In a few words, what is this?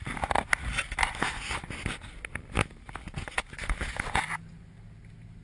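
car interior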